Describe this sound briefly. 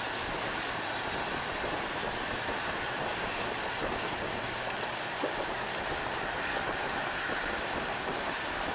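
A train running on the line: a steady, unbroken rush of wheel and air noise.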